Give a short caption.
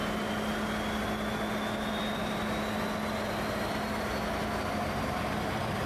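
Freightliner Class 66 diesel-electric locomotive approaching slowly with a container train.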